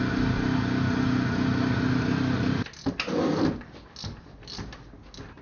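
Power ratchet running steadily for about three seconds, spinning the new SST transmission filter into its housing, then cutting off abruptly. Scattered clicks and knocks of the ratchet and socket being worked by hand follow as the filter is snugged down.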